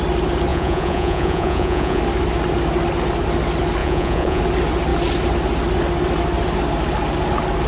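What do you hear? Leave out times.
Boat engine running steadily, heard from on board: a constant low drone with a steady hum on one pitch.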